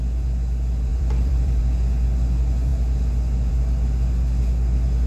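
Steady low hum of room ventilation, with one faint click about a second in.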